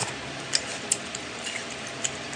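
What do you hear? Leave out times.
Eating sounds: spoon and fork clicking and scraping on a plate, with chewing of fried duck and rice, in many short sharp clicks.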